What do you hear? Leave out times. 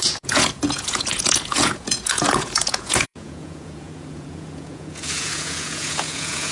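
Slime squished and kneaded by hands, making crackling, popping and sticky squelching sounds.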